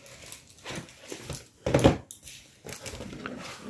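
Cardboard gift box and paper being handled, with scattered rustles and scrapes and one short, louder thump about two seconds in.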